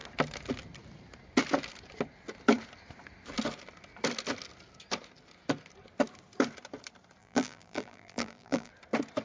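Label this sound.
cracking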